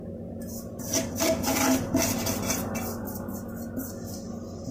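Tapioca flour being shaken and rubbed out of a small stainless steel bowl into a larger one: a run of short, soft rasping rubs for about two seconds, starting about a second in.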